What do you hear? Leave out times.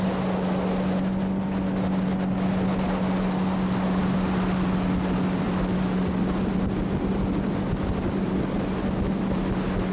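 Jet-drive outboard motor on a Triton aluminum boat running steadily at speed: a constant engine drone with water and wind rushing past.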